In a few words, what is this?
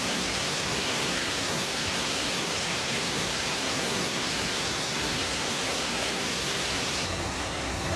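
rushing noise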